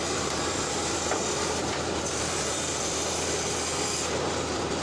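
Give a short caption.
Wood shaper's spindle cutter running steadily while a long pine board is fed along it to cut a groove. The cutting noise swells and eases repeatedly over the motor's constant sound.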